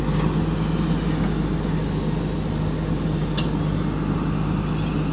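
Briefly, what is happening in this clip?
JCB 3DX backhoe loader's diesel engine running steadily while the backhoe digs and loads soil, with a few brief sharp knocks scattered through.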